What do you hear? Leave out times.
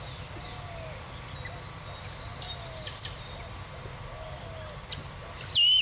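Countryside ambience: a steady high insect trill with birds calling.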